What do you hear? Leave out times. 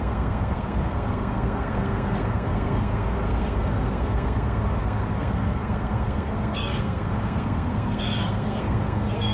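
Male red-bellied woodpecker calling.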